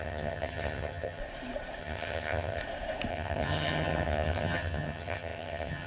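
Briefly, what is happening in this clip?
Muffled underwater pool ambience heard through a submerged camera: a steady watery rush and gurgle, with a few dull knocks along the way.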